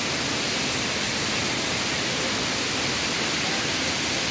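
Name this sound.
river rapids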